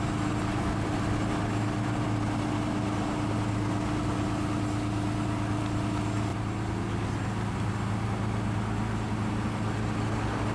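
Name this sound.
vehicle engine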